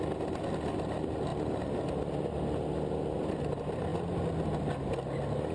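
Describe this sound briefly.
Racing buggy's engine at full race pace, heard from on board, its pitch climbing and falling again and again as it accelerates and lifts off along a dirt track, with a few brief dips where the throttle is eased.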